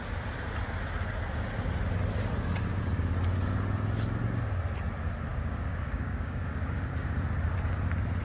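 A car driving, with a steady low engine and road rumble.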